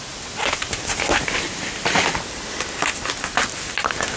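Cardboard laserdisc jackets being handled and shuffled: a series of short taps and rustles, about half a dozen spread irregularly.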